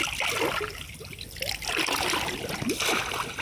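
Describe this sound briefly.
Shallow muddy water splashing and trickling in irregular bursts as hands and a woven bamboo basket are worked through it.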